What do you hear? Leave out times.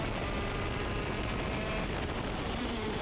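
ROK Shifter kart's 125cc two-stroke engine at race pace, revving hard and climbing in pitch with quick upshifts.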